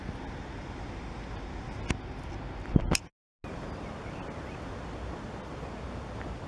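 Steady outdoor rushing noise with a few sharp knocks from the camera being handled in the first half, the loudest just before a brief dropout to complete silence about halfway through.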